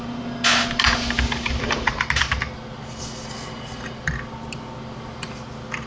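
Computer keyboard typing: a quick run of about a dozen key clicks starting about half a second in, followed by a few scattered single key presses.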